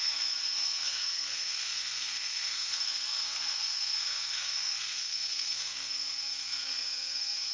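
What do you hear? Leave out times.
Electric radio-controlled helicopter (Align T-Rex 600 ESP) flying: a steady high-pitched whine from its brushless motor and drive gears over the rush of the rotor blades.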